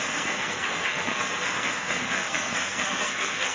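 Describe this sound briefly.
Cab noise of a K-36 narrow-gauge 2-8-2 steam locomotive working upgrade with a heavy train: a steady rush of steam hiss and running noise.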